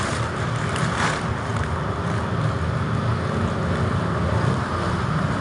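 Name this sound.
room noise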